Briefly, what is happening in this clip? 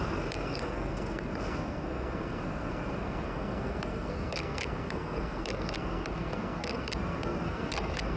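Riding noise from a fat bike rolling on road.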